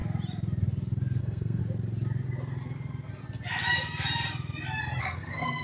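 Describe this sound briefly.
Rooster crowing.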